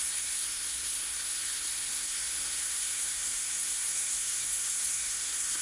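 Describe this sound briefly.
Steady, loud hiss like spray or escaping air.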